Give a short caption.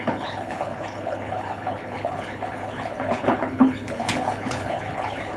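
Water trickling steadily from a small tabletop fountain, with scattered short splashes and taps as a green-winged macaw bathes in it, over a steady low hum.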